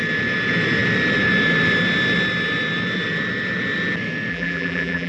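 Tu-16 jet bomber taking off and climbing away: a steady high turbojet whine over a rushing roar that grows louder for the first two seconds and then slowly fades.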